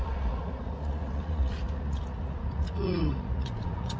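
Steady low hum inside a parked car's cabin while fried chicken is pulled apart by hand, with a short falling vocal sound about three seconds in.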